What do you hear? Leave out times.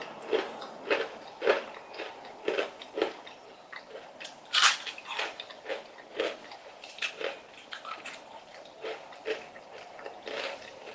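A person biting and chewing crunchy salad of raw lettuce and grated cassava, eaten by hand close to the microphone.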